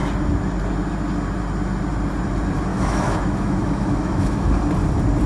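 Steady engine and road noise of a car driving, heard from inside the cabin, with a brief hiss about two and a half seconds in.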